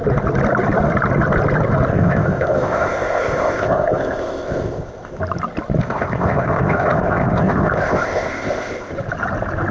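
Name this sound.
scuba regulator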